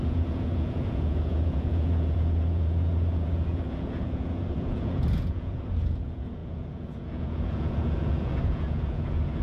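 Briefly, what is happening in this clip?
Steady engine drone and road rumble of a moving road vehicle, with three sharp knocks spread through.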